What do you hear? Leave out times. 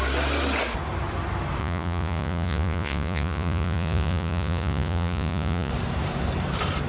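Hyundai LPG forklift engine running and revving as the forklift drives and lifts pallets, with its reversing beeper sounding in short spells and several sharp clanks from the forks and pallets.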